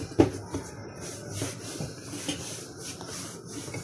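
One sharp knock about half a second in, then faint rubbing and scuffing of hands working over a floured wooden tabletop.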